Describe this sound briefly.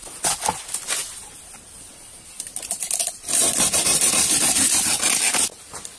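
Footsteps crunching and rustling through dry leaf litter in uneven bursts, with a few sharp snaps.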